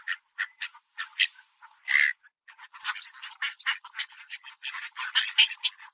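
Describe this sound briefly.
A flock of mallards quacking and chattering while they feed.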